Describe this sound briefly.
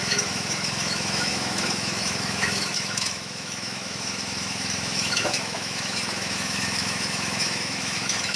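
Portable organic-waste shredder running on its small engine: a steady drone with a high whine, and scattered clinks and rattles as material is fed in and chopped.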